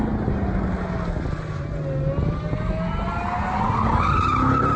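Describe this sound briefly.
Pickup truck V8 engines revving hard through burnout donuts.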